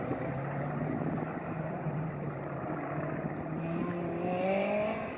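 Grumman G-73 Mallard twin-engine amphibian droning in the distance as it climbs away after takeoff, a steady low engine hum mixed with wind rumble. From about four seconds in, a second engine sound joins, rising steadily in pitch.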